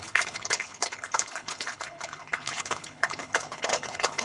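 Scattered hand clapping from a crowd over faint background chatter, with a low steady hum underneath.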